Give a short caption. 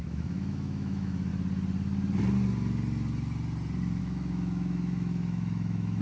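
Polaris Sportsman 850 ATV engine starting up suddenly and running.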